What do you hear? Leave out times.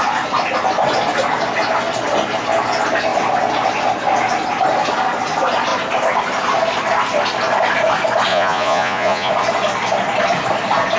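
Steady splashing and trickling of water from a running turtle-tank filter.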